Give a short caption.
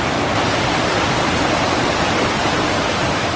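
Rushing stream water, a steady, even hiss of flowing and falling water.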